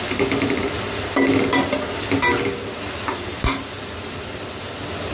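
Chopped tomatoes, chillies and garlic sizzling in oil in a non-stick pan as a spatula stirs and scrapes through them in a few strokes. A sharp tap about three and a half seconds in, then steady sizzling.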